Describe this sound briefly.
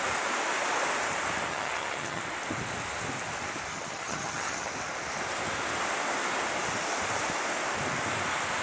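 Sea surf washing in over rocks and onto sand.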